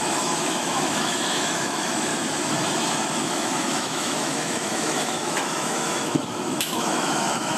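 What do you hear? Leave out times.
Steady rushing noise of a gas stove burner under a pot of congee, with a few light clinks of a metal ladle against the pot.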